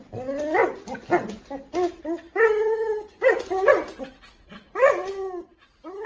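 Husky vocalising while tugging on a rope toy: a string of short pitched whining cries that rise and fall, with one longer, steadier cry about two seconds in.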